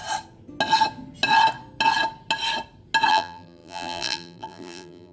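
A spatula scraping thick caramel filling out of a metal saucepan, in short repeated strokes about two a second, the pan ringing with each stroke.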